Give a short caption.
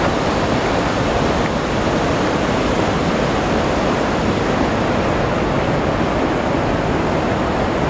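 River rapids.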